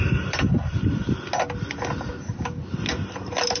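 Scattered metal clicks and clinks of a socket, extension and ratchet being fitted onto the hex cap of a plastic canister oil filter housing, with a quicker run of clicks near the end.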